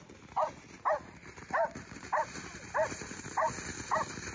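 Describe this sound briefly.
A dog barking repeatedly at a firework fountain.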